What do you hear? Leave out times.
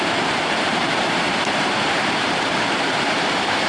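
Ocean surf breaking on a sandy beach: a steady, unbroken rush of waves.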